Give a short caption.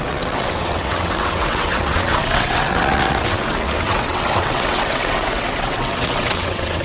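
Horror film soundtrack: a steady low rumbling drone with scattered faint clicks and creaks.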